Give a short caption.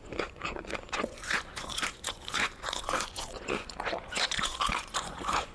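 Loud, close-up chewing of a breaded fried chicken piece.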